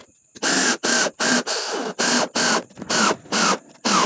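Cordless drill run in about a dozen short trigger bursts, roughly three a second, each a brief motor whine, as it works into the side of a small pine box to make the pivot for its lid.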